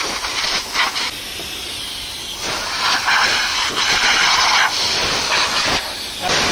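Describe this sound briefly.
Compressed-air blow gun on a shop air hose hissing as it blows down a car's rear bumper. It comes in short stop-start blasts.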